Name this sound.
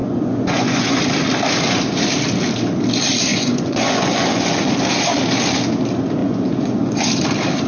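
plastic bag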